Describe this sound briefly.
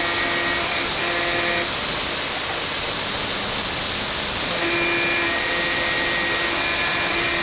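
CNC router spindle at 10,000 rpm driving a 1/8-inch carbide spiral up-shear bit through 1/8-inch 2024-T3 aluminium sheet in shallow 0.020-inch passes. It makes a steady high hiss with a pitched cutting tone on top.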